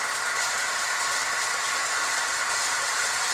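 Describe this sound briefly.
Motorized belt sander with a 1 HP electric motor and belt drive running steadily, a constant hum with several held tones. The sanding belt runs free, without a workpiece pressed to it.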